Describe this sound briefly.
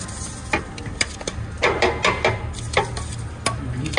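Cordless drill-driver spinning out the clutch pressure plate bolts from a dual mass flywheel in about half a dozen short bursts, over a steady low hum.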